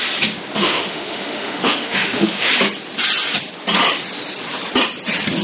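Disposable plastic cup thermoforming machine running, with repeated short noisy bursts about one or two a second and the clatter of the plastic cups it turns out.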